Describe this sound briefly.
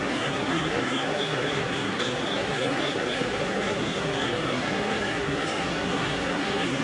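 Steady rush of air in a glider's cockpit in flight.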